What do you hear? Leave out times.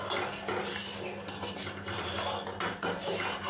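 Steel ladle stirring and scraping thick rice kheer in a stainless steel pan, with metal-on-metal clinks against the pan.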